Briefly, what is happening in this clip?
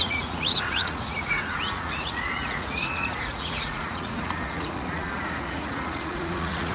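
Wild birds calling and chirping, many short quick notes one after another, over a low steady outdoor rumble.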